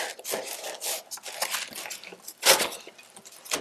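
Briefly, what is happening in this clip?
Cardboard boxes and packaging being unpacked by hand: irregular thuds, knocks and scrapes as boxes are lifted out and set down on the counter, with rustling of the paper and plastic wrap.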